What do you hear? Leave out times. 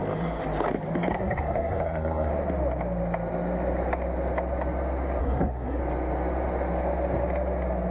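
UAZ-469 engine running steadily, its pitch drifting up and down a little. There are a few sharp clicks and knocks as the winch on the front bumper is handled.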